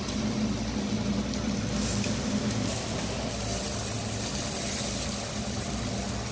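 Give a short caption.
Eel fillets sizzling and spitting on a wire grill over charcoal. A few light clicks from steel tongs handling the fish are heard.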